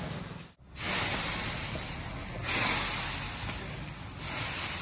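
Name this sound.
griddle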